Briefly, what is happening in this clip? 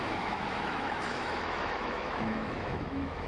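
Passenger train pulling into a station and running past close by along the platform, a steady rumble that grows louder as it comes alongside.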